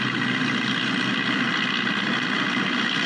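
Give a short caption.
Tractor engine running steadily under load, driving a straw chopper whose rotor and blower cut stubble and blow chopped straw into a trolley.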